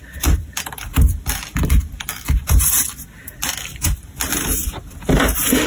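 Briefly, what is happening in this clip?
Round-headed pins being pulled one after another out of paper strips and a cork board and set down, making irregular light clicks and taps, with the paper strips rustling as they are lifted off.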